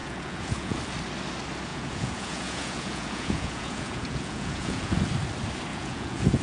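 Wind blowing on the microphone, with irregular low rumbling gusts, strongest in the last few seconds, over a steady rush of river water churned by a passing yacht's wake.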